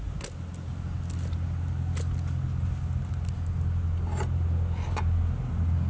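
Sharp clicks and light knocks as whole grilled chickens are handled and set down on a woven wicker basket, about five in all, over a steady low hum.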